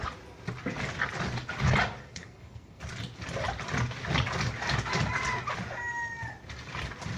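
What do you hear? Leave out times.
Soaked paper being scrubbed by hand against the ridged washboard of a laundry sink, irregular wet rubbing strokes in shallow water.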